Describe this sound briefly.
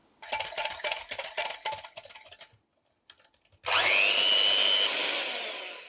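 Clear plastic piping bag crinkling and rustling in several bouts as it is set in a glass and filled with meringue.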